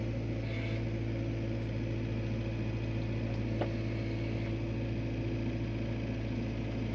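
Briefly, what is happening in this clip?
An engine running steadily at a constant speed, with a few faint knocks over it.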